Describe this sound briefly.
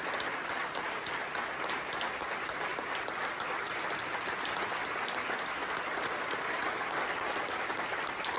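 Audience applauding.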